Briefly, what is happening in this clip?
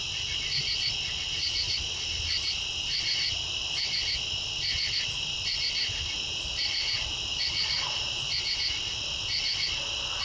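Night insect chorus: a steady high-pitched trill.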